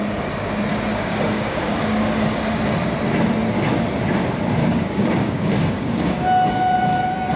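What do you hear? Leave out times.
WCAM-2 electric locomotive and a long rake of ballast hopper wagons rolling past.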